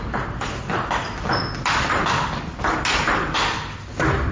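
Table tennis rally: the ball clicking in quick succession as it bounces on the table and is struck by the players' rubber-faced bats, with a short ringing in the hall after each hit.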